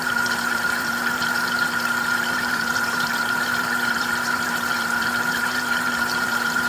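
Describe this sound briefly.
Water circulated by a VIVOSUN 800 GPH submersible pump trickling and splashing steadily down inside a 3D-printed hydroponic tower, over a steady hum.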